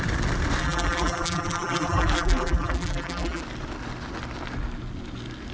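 Mountain bike tyres rolling and crunching over a gravel path, with wind rumbling on the helmet-mounted microphone. The crunching hiss fades about two and a half seconds in, leaving the wind rumble and a quieter tyre sound.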